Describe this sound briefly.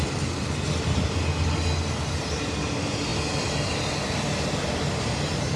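Intermodal freight train's container and trailer cars rolling past close by: a steady rumble of steel wheels on the rails.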